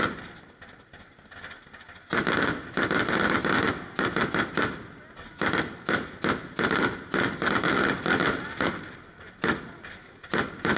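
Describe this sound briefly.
Fireworks going off.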